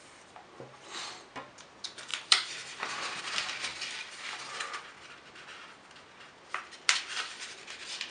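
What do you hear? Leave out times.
Sheet of paper rustling and scraping as hands fold it and press the creases flat, in faint irregular strokes.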